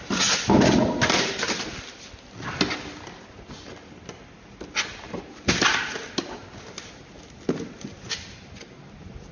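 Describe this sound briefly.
Handling noise from assembling a collapsible fabric lampshade: scattered clicks and knocks as its metal wire ribs are fitted into the rims, with rustling of the shade's fabric as it is turned.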